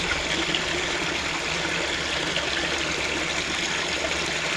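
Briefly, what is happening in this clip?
Dalia stream water flowing and trickling steadily, with some low rumble underneath. A short, louder, higher-pitched sound stands out late on.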